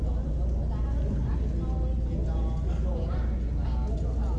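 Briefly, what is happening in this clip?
Echoing ambience of a large gymnasium.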